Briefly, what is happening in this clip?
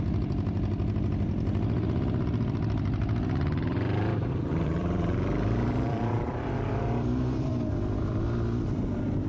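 Quad bike engine running hard on a dirt track, its revs rising and falling through the ride.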